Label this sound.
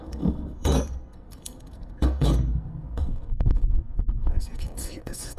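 spoons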